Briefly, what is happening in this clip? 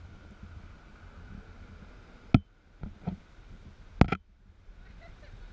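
Off-road vehicle rumbling low and steady.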